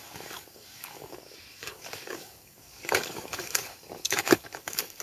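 Chocolate biscuit being crunched and chewed close up. After a quiet start there is a scatter of short sharp crunches in the second half, the loudest about four and a half seconds in.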